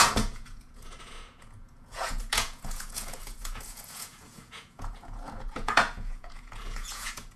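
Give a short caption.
A metal trading-card tin and its packaging being handled: the lid lifted off and a cardboard inner box and cards taken out, giving scattered clicks and knocks with some rustling.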